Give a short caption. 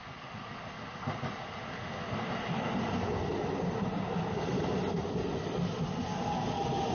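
JR Central 313 series electric train pulling into the platform, growing louder as its cars run past.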